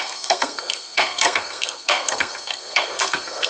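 Hand-pumped jack of a 15-ton shop press being worked, irregular mechanical clicks and clunks with the pump strokes as the press brake slowly bends sheet steel.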